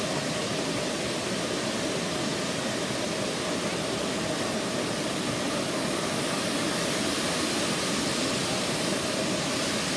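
Amicalola Falls and the rocky cascade below it: a steady, unbroken rush of falling white water.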